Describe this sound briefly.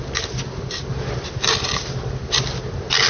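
Several short, sharp clicks and scrapes of stones being handled and knocked together by hand, spread out with gaps between them, over a faint steady low hum.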